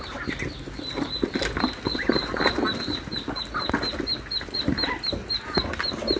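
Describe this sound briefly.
Poultry feeding: chickens clucking amid many short pecking and scuffling sounds as a mixed flock of Muscovy ducks, turkeys and chickens eats banana from a box.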